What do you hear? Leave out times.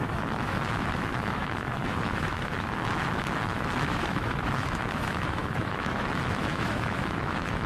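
Steady wind buffeting the microphone of a moving vehicle, with engine and road noise underneath.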